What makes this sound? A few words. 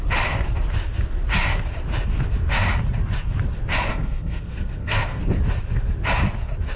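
breathing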